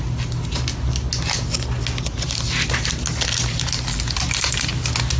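Foil Pokémon trading-card booster pack wrappers crinkling as they are handled, a run of irregular sharp crackles that starts about a second in.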